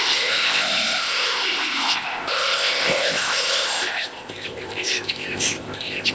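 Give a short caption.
Small brushless outrunner motors spinning propellers as they are throttled from an RC transmitter, whining and rushing.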